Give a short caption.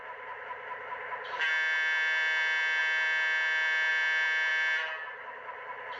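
ESU LokSound decoder in an HO scale Atlas FM H16-44 model diesel locomotive sounding its air horn in the grade-crossing pattern.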